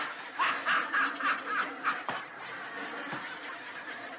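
A man laughing hard in a quick run of short bursts for about a second and a half, then quieter laughter continuing.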